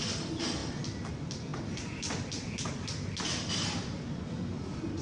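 Speed jump rope doing double-unders: a quick run of sharp whooshing slaps, about three a second, stopping about four seconds in.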